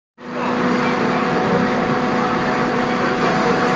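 Fire engine running at a steady speed, a constant engine hum over a rushing noise; it cuts in abruptly just after the start.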